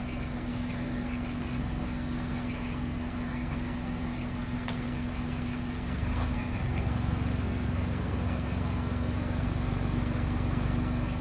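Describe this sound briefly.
Canada geese calling.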